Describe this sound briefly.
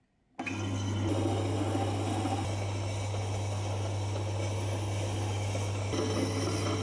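Water poured from a plastic bottle splashes into the trough of a Scheppach wet stone grinder. After a short break, the grinder's motor runs with a steady low hum as its whetstone turns through the water.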